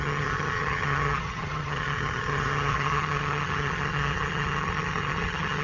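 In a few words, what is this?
motorcycle engine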